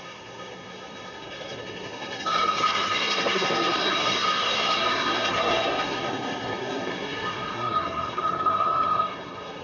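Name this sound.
roller coaster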